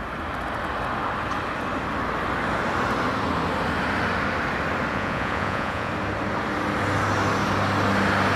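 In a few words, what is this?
traffic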